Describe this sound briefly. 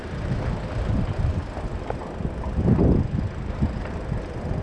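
Wind buffeting the microphone of a moving bicycle, a gusty low rumble.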